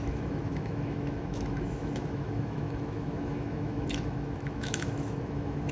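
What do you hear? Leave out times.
A person eating by mouth: chewing and biting food, with several short crisp crunches and mouth clicks scattered through, over a steady low hum.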